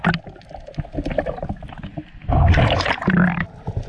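Water gurgling and rushing around an underwater camera, with scattered clicks and knocks. A louder burst of rushing water comes about two and a half seconds in and lasts about a second.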